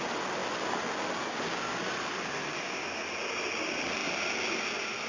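Street traffic noise with wind on the microphone. A C-class low-floor tram passes close by in the second half, adding a high whine.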